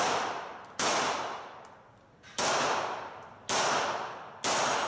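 Pistol shots in an indoor range: five sharp shots spaced one to one and a half seconds apart, each ringing on and dying away slowly in the hall.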